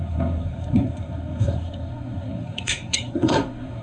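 Hands handling a wire stem wrapped in green yarn, with soft rustling and a few faint ticks, then three sharp clicks near the end, the last the loudest.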